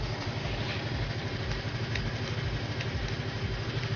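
Motorcycle engine idling steadily, with an even low beat.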